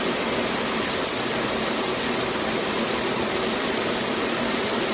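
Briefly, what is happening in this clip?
Clothing-waste recycling line of rag-opening machines running: a steady, loud rushing noise with a faint low hum underneath.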